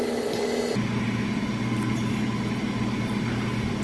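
A steady low mechanical hum with no speech. Its tone changes abruptly about a second in, dropping to a deeper hum that then holds steady.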